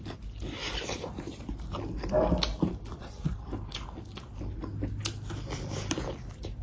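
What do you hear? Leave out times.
Close-up eating sounds: biting into and chewing mouthfuls of rice and bone-in chicken eaten by hand.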